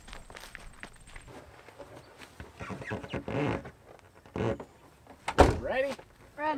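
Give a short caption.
Handling noise of a paddleboard being carried and loaded onto a car's roof rack: scattered knocks, rustling and footsteps, with short stretches of voices.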